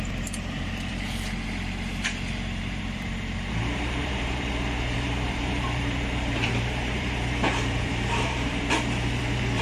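Kubota U25-3 mini excavator's diesel engine running steadily. About three and a half seconds in it steps up to a higher, louder speed and holds there, with a few light clicks.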